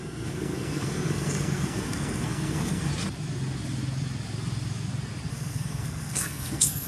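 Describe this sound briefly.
Low, steady drone of a motor vehicle engine running nearby, swelling and easing slightly.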